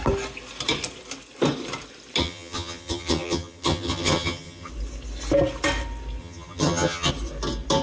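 Wire-mesh spider skimmer clinking and scraping against a stainless steel pot as fried dough pieces are lifted out of hot oil, with the oil bubbling and dripping. The knocks come irregularly, a dozen or so.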